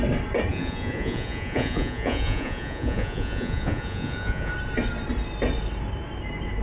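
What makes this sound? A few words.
train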